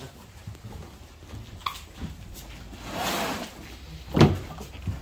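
Cardboard boxes being handled while a lorry is unloaded by hand: a scraping, rustling noise about three seconds in, then two sharp knocks near the end.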